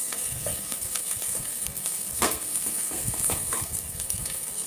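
Chopped onions, green chillies and curry leaves sizzling in oil in a nonstick pan, with a wooden spatula scraping and tapping on the pan as it stirs them, a cluster of taps about halfway through.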